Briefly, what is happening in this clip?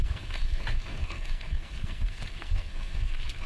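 Scott Genius mountain bike rolling along a dirt singletrack trail: tyres crunching over the ground, with many scattered clicks and rattles from the bike, under a constant uneven rumble of wind and bumps on the helmet-camera microphone.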